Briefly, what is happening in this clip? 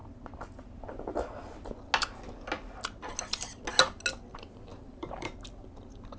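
Close-up chewing and biting of someone eating ox-bone soup with beef and noodles, with irregular wet mouth clicks and crunches of cubed radish kimchi (kkakdugi).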